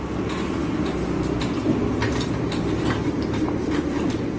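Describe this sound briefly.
Fingers mixing rice and curry on a steel plate, with soft squishing and faint light clicks over a steady low background hum.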